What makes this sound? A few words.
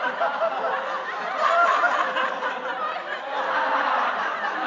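laughter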